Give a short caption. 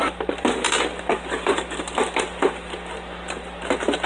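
Stiff plastic clamshell blister packaging being handled and pried open by hand: irregular clicks and several longer stretches of crinkling plastic.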